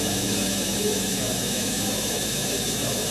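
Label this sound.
chanting voice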